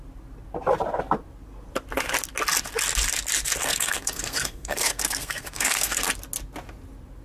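A foil-wrapped pack of 2021 Topps Series 1 baseball cards being torn open by hand. The wrapper crinkles and rips in a brief rustle about a second in, then in a dense run of crackling tears for about five seconds.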